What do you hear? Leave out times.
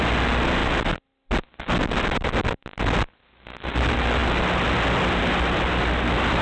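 Loud, even hiss from an analog 5.8 GHz FPV video link's audio.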